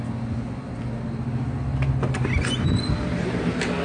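Footsteps and a door being opened as someone steps from a patio indoors: a few clicks, a short rising squeak and a thump about two to three seconds in, over a steady low hum.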